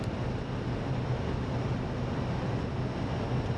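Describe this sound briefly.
Steady rush of air and engine noise on the flight deck of an Airbus A320 on final approach, with a constant low hum beneath it.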